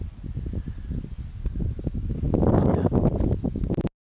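Wind buffeting the camera microphone in an open field: a loud, gusty rumble that swells about two-thirds of the way through and then cuts off suddenly.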